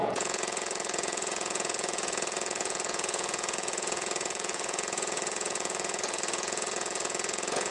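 Action Army AAP-01 airsoft pistol firing one long, continuous full-auto burst, starting about half a second in: a very rapid, even stream of shots, the pistol being mag-dumped.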